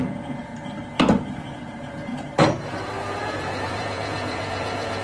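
Three sharp metal clunks as the lathe is set up, then the metal-turning lathe starts about two and a half seconds in and runs with a steady hum.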